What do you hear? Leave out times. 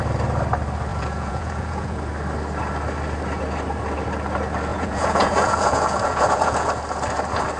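Motorcycle engine of a tuk-tuk running steadily at low speed.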